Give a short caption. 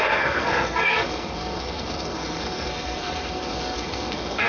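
A dog barking.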